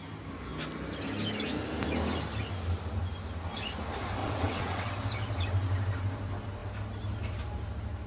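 Steady low hum of an aquarium's pump with rushing, bubbling water that swells in the middle, and a few faint bird chirps in the background.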